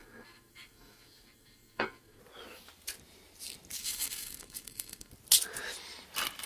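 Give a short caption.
Close-miked handling sounds of decorating a piece of chocolate by hand: scattered sharp clicks and taps as small candy-coated chocolates are picked up and pressed on.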